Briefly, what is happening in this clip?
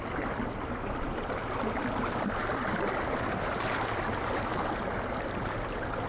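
Shallow rocky stream running and trickling steadily, with a few sharp knocks.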